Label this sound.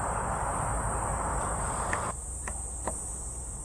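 train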